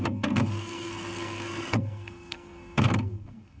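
Cassette deck mechanism chewing up a tape: a run of clicks, a hissing whir for about a second, then a lower steady hum with a single click, and a few more clicks near the end.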